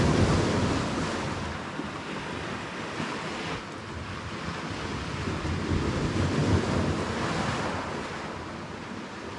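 Sea waves washing with wind buffeting the microphone, the noise swelling and easing in slow surges every few seconds.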